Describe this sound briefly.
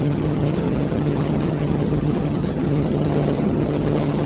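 Wind buffeting the camera's microphone on a moving open chairlift: a loud, steady low rush that dips briefly a few times.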